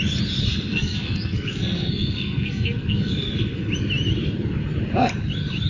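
Small birds chirping in short, repeated high notes over a steady low rumble, with one sharp click late on.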